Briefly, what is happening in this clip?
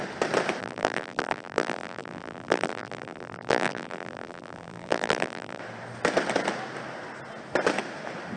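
Aerial fireworks display.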